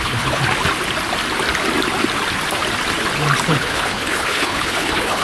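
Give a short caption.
A steady rush of running or falling water, even and unbroken.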